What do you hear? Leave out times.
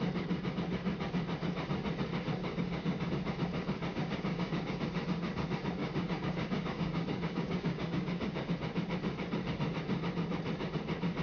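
Narrow-gauge steam train running along the line, with a steady rumble of wheels on the track and the locomotive working, heard from the front of the locomotive.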